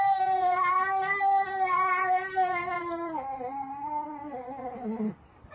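A domestic cat's long, drawn-out yowl: one unbroken, wavering call that slowly sinks in pitch for about five and a half seconds and then stops, followed by a short second call near the end. It is a threat yowl from a tense face-off with another cat.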